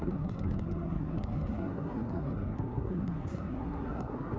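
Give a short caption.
Steady road noise inside a car driving at highway speed: tyres on pavement and the engine running, with a low steady hum.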